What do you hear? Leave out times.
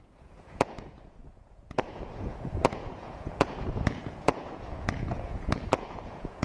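Aerial fireworks going off.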